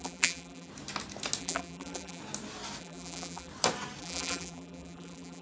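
Thin plastic cake tray being handled: a run of light clicks and crackles, then a louder tap about three and a half seconds in and a short scraping rustle as the chocolate Swiss roll is lifted out of it.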